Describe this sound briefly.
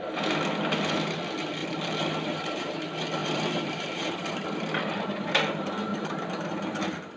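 Benchtop drill press motor humming steadily, with a few knocks as a wooden block is handled and placed on the table.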